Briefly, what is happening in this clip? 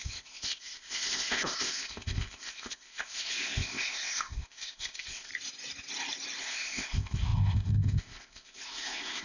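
Plastic bottles and containers being handled, with scattered knocks, clinks and rustling.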